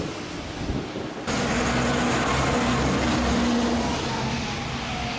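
Road traffic with wind on the microphone. After a cut about one and a half seconds in, a vehicle's engine hums steadily. An approaching emergency vehicle's siren winds slowly down and starts rising again near the end.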